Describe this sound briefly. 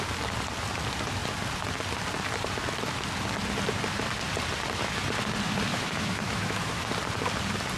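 Steady rain falling: a dense, even hiss dotted with countless individual drop ticks.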